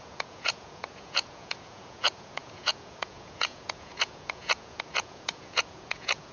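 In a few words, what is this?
knife whittling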